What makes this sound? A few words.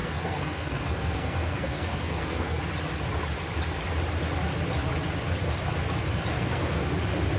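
stream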